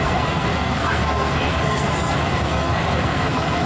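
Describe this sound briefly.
Steady low rumble of idling fire engines and other emergency vehicles.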